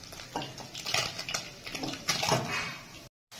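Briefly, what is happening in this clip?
Metal spatula scraping and clinking against a metal kadai as fried small fish are scooped out of hot oil, in irregular knocks and scrapes.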